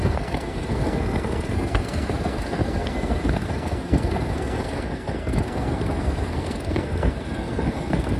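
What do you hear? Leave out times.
Class 37 diesel-electric locomotive's English Electric V12 diesel running steadily under power as the train moves, heard from just behind it with wind rushing past the open carriage window. A faint steady whistle sits over the engine sound early on.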